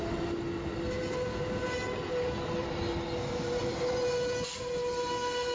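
Amtrak passenger cars rolling past at speed: a steady rumble of wheels on rail with high, steady wheel-squeal tones, one tone giving way to a higher one about half a second in. A brief hiss comes about four and a half seconds in.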